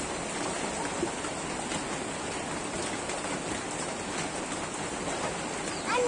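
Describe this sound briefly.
Steady downpour of rain, with occasional small splashes of bathwater in a plastic bucket.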